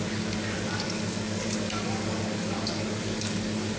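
Roscos (ring doughnuts) frying in warm olive oil in a pan: a gentle bubbling sizzle with small scattered crackles and pops, while a metal spoon turns the rings in the oil. A steady low hum runs underneath.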